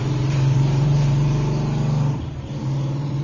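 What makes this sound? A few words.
engine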